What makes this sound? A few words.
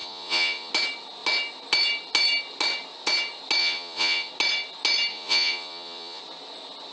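hammer on anvil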